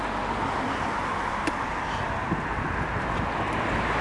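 Road traffic noise, steady and slowly growing louder, with a couple of faint knocks.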